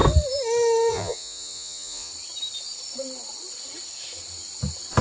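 Steady high chirring of insects, broken near the start by a single pitched call about a second long and, near the end, by two sharp knocks.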